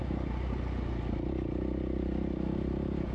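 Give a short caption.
450 cc single-cylinder four-stroke dirt bike engine running under way, its revs rising and falling with throttle and gear changes. Wind rushes over the microphone, with clatter from the bike over the rough dirt track.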